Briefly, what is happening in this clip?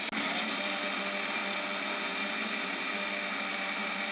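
Electric mixer grinder running at full speed, blending a tomato, onion, garlic and dried-chilli chutney in its small steel jar.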